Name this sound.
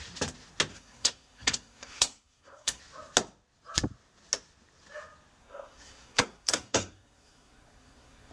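knocking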